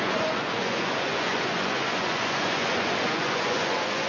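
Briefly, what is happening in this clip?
Heavy surf breaking steadily against a rocky islet. A few faint, drawn-out whimpering calls of sea lions and seals rise over it.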